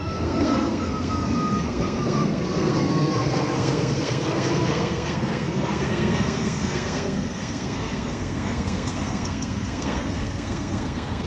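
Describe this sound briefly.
Jet engine noise of airliners climbing out after takeoff.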